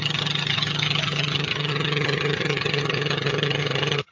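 Outrigger fishing boat's engine running steadily under way, loud and close, with fast even firing pulses. It cuts off suddenly near the end.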